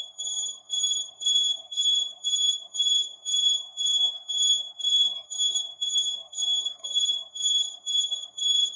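Piezo buzzer of an Arduino alarm clock sounding its alarm: a high-pitched beep repeated evenly about two and a half times a second. The set alarm time has been reached, and the alarm keeps beeping for up to a minute.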